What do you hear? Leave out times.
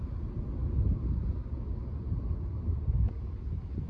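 Wind rumbling on a handheld microphone outdoors.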